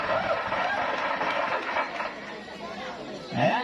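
Spectator chatter at an outdoor basketball game: many voices talking at once. The chatter thins about two seconds in, and a single voice rises near the end.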